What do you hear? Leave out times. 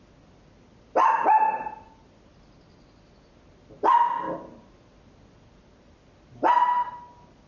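A Papillon barking: a quick double bark.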